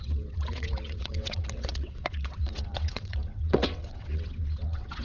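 Hands splashing and sloshing in shallow muddy water, a run of short irregular splashes with one louder splash about two-thirds of the way through, over a low steady rumble.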